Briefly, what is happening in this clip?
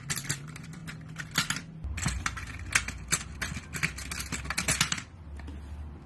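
Plastic Connect Four discs clicking and rattling as they are handled and dropped down the grid's columns, in several runs of quick clicks, over a low hum.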